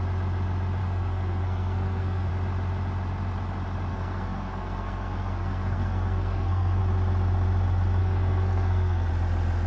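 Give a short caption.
Case IH 9370 four-wheel-drive tractor's Cummins N14 six-cylinder diesel running steadily.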